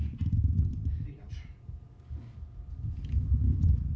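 Handling noise from a handheld camera being carried and moved about: an irregular low rumble with soft thuds on the microphone, loudest near the end.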